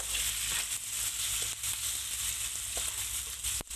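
Beef skin stir-frying in a wok, sizzling steadily while a wooden spatula stirs it with light scraping ticks. A brief drop and click comes just before the end.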